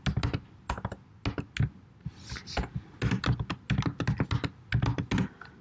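Typing on a computer keyboard: quick, irregular runs of keystroke clicks with a short pause about one and a half seconds in.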